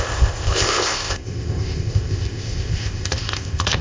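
Shallow river water trickling and splashing around a syringe being filled. After about a second and a half it drops away to a quieter stretch with a few sharp crinkles and clicks, from handling a syringe and a plastic-wrapped syringe filter package.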